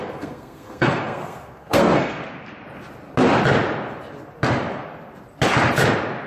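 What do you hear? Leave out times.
Rifle shots, including a Springfield Armory M1A Super Match in .308 Winchester: more than a dozen sharp reports at irregular intervals, each trailing off in a ringing echo.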